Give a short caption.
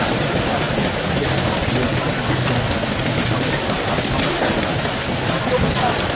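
Indistinct background chatter of many people in a large hall, steady throughout, with scattered faint light clicks.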